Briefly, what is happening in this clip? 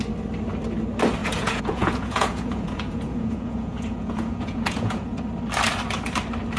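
Scattered light taps and clicks of basting: a silicone brush dipped in a small metal bowl and dabbed over fish in a foil-lined pan.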